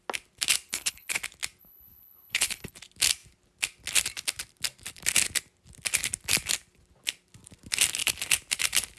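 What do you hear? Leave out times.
Rapid plastic clicking and clacking of a MoYu GTS3 M 3x3 speedcube being turned fast during a timed solve.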